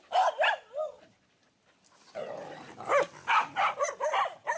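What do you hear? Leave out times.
Dogs barking and yipping in rough play.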